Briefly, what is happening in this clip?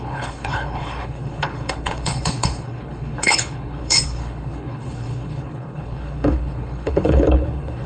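A small metal spoon stirring and clinking against the inside of the Okka Rich Pro's metal coffee pot, in scattered light taps over a steady low hum.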